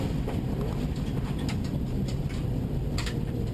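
Cabin sound of a Subaru STI rally car's turbocharged flat-four engine and the heavy roar of tyres and gravel under the car as it slows from about 80 to 60 mph on a loose gravel road. A few sharp clicks of stones striking the body come through, the clearest a little after two and a half seconds in.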